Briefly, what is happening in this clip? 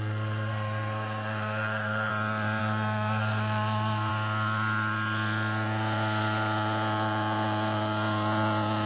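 Portable pulse-jet thermal fogger running, a loud, steady low drone with strong overtones.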